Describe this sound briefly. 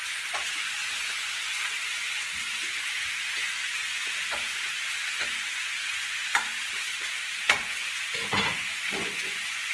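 Pork ribs sizzling steadily in a frying pan, with scattered knocks of a wooden spatula stirring against the pan.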